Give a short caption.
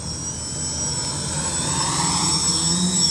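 Electric motors and propellers of an OFM-450 V2 (F450-size) quadcopter whining steadily, with a low hum beneath.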